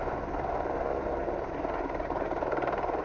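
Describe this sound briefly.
Light helicopter flying low, its rotor making a fast, steady beating.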